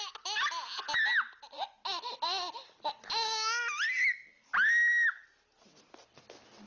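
Baby laughing in a string of short, high-pitched bursts, with a rising squeal near the middle and a long high squeal about four and a half seconds in, then falling quiet.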